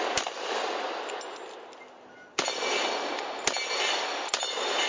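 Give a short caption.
FNP-45 Tactical .45 ACP pistol fired unsuppressed in two rapid strings.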